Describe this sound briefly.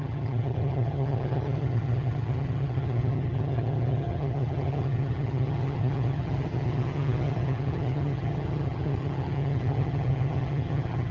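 Cummins ISL9 inline-six diesel of a 2011 NABI 40-foot transit bus, heard from inside the bus, running steadily.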